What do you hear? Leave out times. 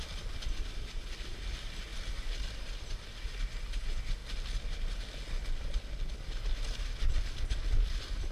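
Dog sled running fast over snow: a steady hiss of the runners on the trail, with a low wind rumble on the microphone.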